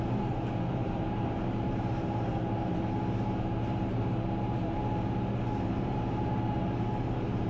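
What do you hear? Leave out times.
YTO NLX 1054 tractor's diesel engine running steadily under load while pulling discs across a field, with a constant mechanical rattle.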